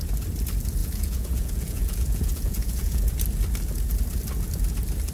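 Wood fire burning in a fireplace: a steady low rumble of flames under frequent, irregular sharp crackles and pops from the burning logs.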